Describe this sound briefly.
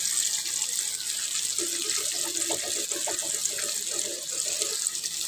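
Cornflour-coated beef tikka pieces deep-frying in hot oil: a steady, high-pitched sizzle with fine crackling.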